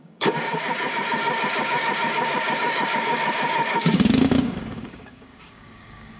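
Electric starter cranking a cold, freshly overhauled 1968 Detroit Diesel 3-53T turbocharged two-stroke three-cylinder diesel for about three and a half seconds, a steady whine over a quick even chuffing. Near the end it gives a short, louder surge that rises in pitch, then winds down and stops within about a second without running on.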